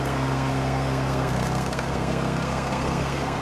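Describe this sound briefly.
Honda EU2200i inverter generator's small single-cylinder four-stroke engine running steadily, its pitch shifting slightly a couple of times.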